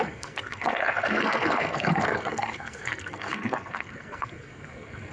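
Fishing net with sardines being hauled over a boat's side, water splashing and dripping off the mesh. The splashing is heaviest about a second in and eases off after two and a half seconds into scattered drips and ticks.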